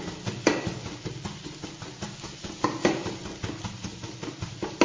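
A stainless steel tumbler pounding and scraping in a nonstick frying pan as it mashes scrambled egg into fine crumbs. The knocks are irregular, with a few sharper clacks about a second in, near three seconds and near the end.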